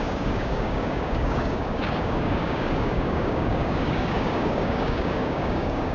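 Shallow ocean surf washing in over sand, a steady rushing of water close to the microphone.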